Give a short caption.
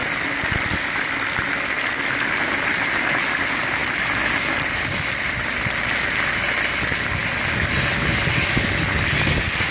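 Industrial vacuum suction truck running, drawing air through a long suction hose used to vacuum gravel off a roof: a steady rushing noise.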